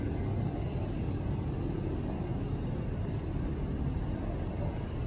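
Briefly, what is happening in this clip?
Steady city traffic noise.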